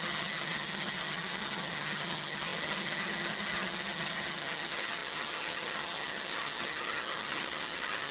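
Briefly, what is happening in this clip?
A large engine idling steadily under a constant hiss.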